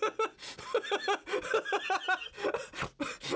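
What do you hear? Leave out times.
A man laughing hard in rapid, repeated bursts.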